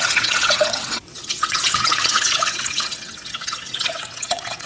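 Water poured from a glass jug into a stainless steel saucepan, splashing onto hawthorn berries and leaves to cover them for boiling. Two pours, with a short break about a second in; the second thins out near the end.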